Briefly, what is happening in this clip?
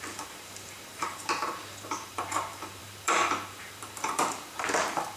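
Small clicks and scrapes of a hand screwdriver turning wood screws into a wooden motor mount.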